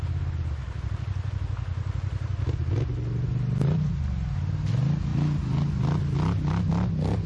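Polaris Scrambler XP 1000 ATV engine running at steady low revs, then blipped in a quick series of revs from about two and a half seconds in, about three a second near the end.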